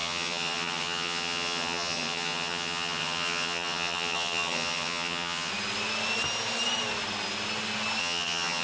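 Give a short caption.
Maytag Satellite vacuum cleaner running while vacuuming.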